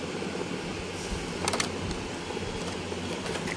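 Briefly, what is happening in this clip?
Clear plastic packaging and a small plastic hanging scale with a metal hook and ring being handled, giving scattered clicks and crinkles over a steady low background hum.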